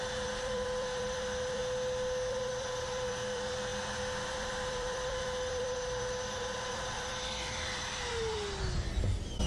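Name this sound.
router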